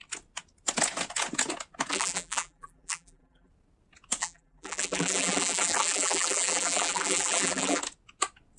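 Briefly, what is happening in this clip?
A cereal bar's plastic wrapper crinkling in repeated bursts as gloved hands pick it up and turn it over, with short silent gaps between the bursts.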